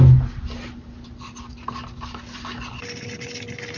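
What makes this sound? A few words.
paint stirring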